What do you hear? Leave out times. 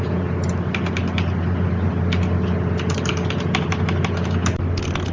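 Typing on a mechanical keyboard.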